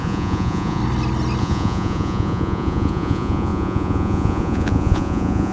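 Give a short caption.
Bass boat's outboard motor running steadily at speed, its drone holding a nearly constant pitch.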